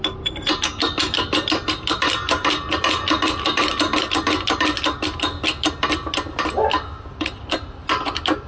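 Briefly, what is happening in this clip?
Rapid metallic tapping as a bearing is driven into a scooter transmission case.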